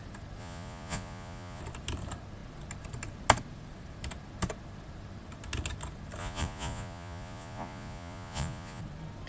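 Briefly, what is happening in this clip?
Typing on a computer keyboard: irregular keystrokes in short runs with pauses between, as code is deleted and retyped.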